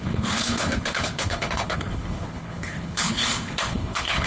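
A Presa Dane (Presa Canario × Great Dane cross) crunching a raw turkey neck, the bones cracking in quick runs of sharp clicks. There are two bouts of chewing, with a short pause near the middle.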